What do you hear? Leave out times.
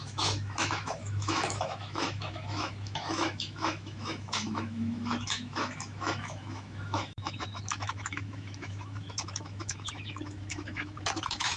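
Close-miked chewing and crunching of dahi puri: crisp fried puri shells and sev broken up between the teeth with yogurt, in irregular crackles and clicks.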